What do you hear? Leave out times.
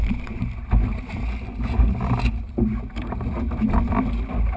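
Water rushing and slapping unevenly against the hull of a small sailing dinghy under way, with wind gusting on the microphone.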